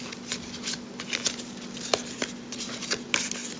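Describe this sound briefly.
Trading cards being flipped through one at a time in the hand: a steady run of light, irregular clicks and slides of card stock, over a faint constant low hum.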